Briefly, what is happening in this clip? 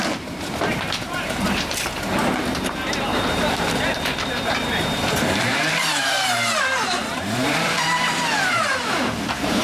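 Fire hose streams spraying water onto a burning structure and scrap pile, a steady hiss with scattered crackles and knocks.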